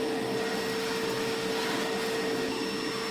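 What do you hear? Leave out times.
Brief choppy snatches of a lower-pitched hum.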